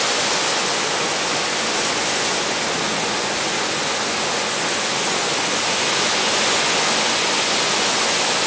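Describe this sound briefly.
Heavy hurricane-driven surf breaking: a steady roar of waves and foam that swells slightly a few times as sets come in.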